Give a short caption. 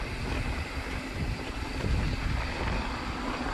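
Mountain bike riding down a rough dirt trail: tyres rolling over dirt and rock, with constant small rattles and knocks from the bike. Wind buffets the microphone in gusts.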